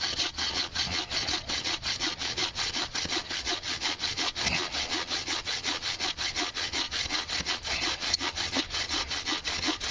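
A hand saw cutting through a green, pale-barked branch in rapid, even back-and-forth strokes, a steady rhythmic rasp of teeth in wood.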